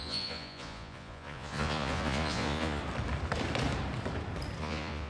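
Futsal ball being kicked and bouncing on a wooden sports-hall floor amid players' running footsteps: a string of knocks and thuds that grows busier and louder about one and a half seconds in.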